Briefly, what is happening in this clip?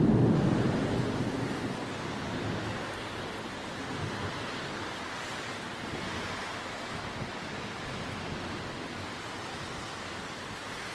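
Thunderstorm.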